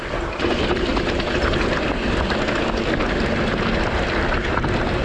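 Mountain bike running fast downhill over loose dirt and rock: tyres crunching and skittering, with steady clattering and rattling from the bike. It gets louder about a second in.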